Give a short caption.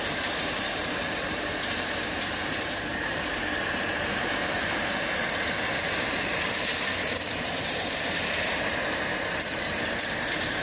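Kärcher industrial vacuum running steadily with a whining motor while its wide floor nozzle sucks up stones and construction debris, the grit rattling and clicking as it is drawn through the metal wand and hose.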